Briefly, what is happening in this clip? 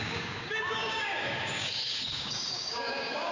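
Game sound in a gym: rubber sneaker soles squeaking on the hardwood court in short, bending chirps, a basketball bouncing, and indistinct players' voices, all echoing in the hall.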